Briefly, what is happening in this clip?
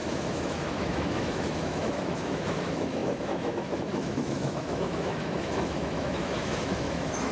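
A long freight train's cars rolling past at speed: empty centerbeam flatcars, covered hoppers and gondolas make a steady rumble of steel wheels on rail, with wheels clicking over the rail joints.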